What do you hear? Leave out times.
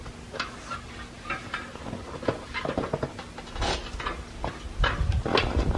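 A knobby rubber fat-bike tire being worked off its rim by hand: scattered rubbing, creaks and small knocks.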